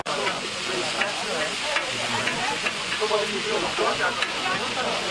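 Meat sizzling on a large street-food grill: a steady frying hiss with scattered small pops.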